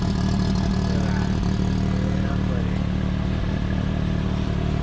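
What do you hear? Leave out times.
Can-Am Maverick X3's turbocharged three-cylinder engine idling steadily through its stock exhaust.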